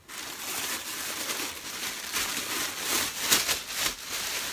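Clear plastic packaging bag crinkling and rustling as it is handled, starting a moment in, with sharper crackles about three and a half seconds in.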